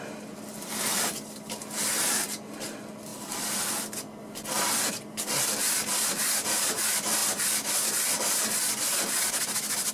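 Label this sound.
sandpaper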